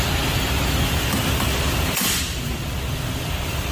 Sound effects > Other mechanisms, engines, machines
This sound captures the mechanical click when an electric panel switch is shut off.